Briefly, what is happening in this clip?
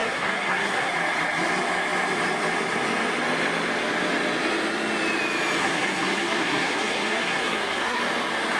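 Radio-controlled model wheel loader and truck working: a steady electric whine over a low mechanical hum.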